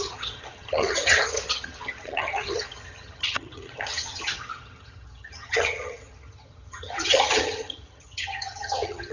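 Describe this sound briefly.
Kayak paddles dipping and pulling through still canal water inside a canal tunnel.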